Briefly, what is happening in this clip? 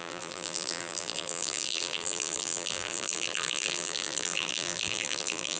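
Cooking water trickling in a thin stream from a tilted pressure cooker into a small bowl, with a patter of small drips and splashes.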